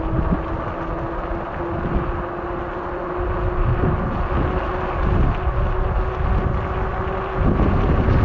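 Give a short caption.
Electric bike motor whining, its pitch rising as the bike speeds up, with wind buffeting the microphone.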